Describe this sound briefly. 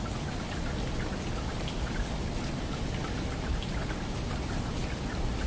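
Steady rain falling onto a water surface: a dense, even hiss dotted with many small drop splashes.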